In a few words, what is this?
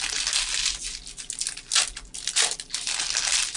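card pack wrapper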